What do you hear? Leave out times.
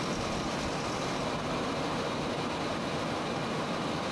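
Car engine idling steadily with the air conditioning compressor engaged, heard under the open hood.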